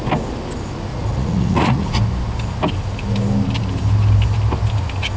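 Sharp metallic clicks and small taps of hand tools working on hose clamps at a car's water neck, over a low hum that grows louder partway through.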